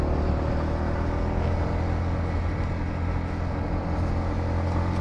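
Yamaha MT-15's single-cylinder engine running at a steady, unchanging pitch.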